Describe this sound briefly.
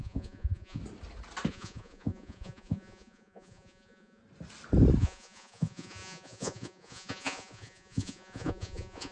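Footsteps and movement of several people walking through a building.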